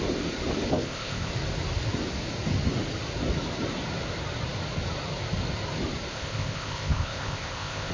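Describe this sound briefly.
Wind buffeting the microphone in irregular gusts over the steady wash of breaking surf.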